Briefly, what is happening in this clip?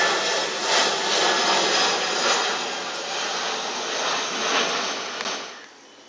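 The two CFM56 turbofan engines of an Airbus A319 jet airliner on approach, passing low overhead with its gear down.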